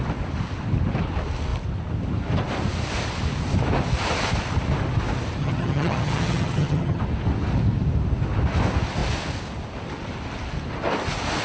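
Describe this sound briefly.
Wind buffeting the microphone over open-sea waves.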